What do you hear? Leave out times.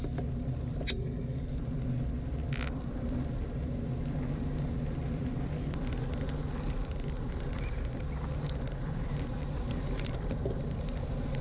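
Steady low rumble of wind and tyre noise on a camera riding on a road bike, with a few short clicks and knocks from the bike and road.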